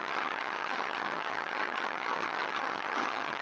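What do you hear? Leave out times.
A large crowd applauding, dense and steady, kept up without a break.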